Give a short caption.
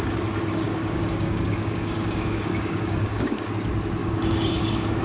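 Steady low mechanical rumble with a constant hum from a running motor, unchanging throughout.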